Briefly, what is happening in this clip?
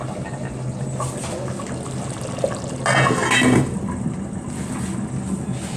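Stainless-steel couscoussier steamer basket and pot being handled, with scattered clanks and short clattering spells of metal knocking and scraping against the glazed ceramic serving dish.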